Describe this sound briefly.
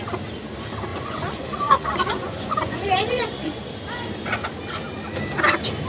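Brown desi chickens clucking among themselves.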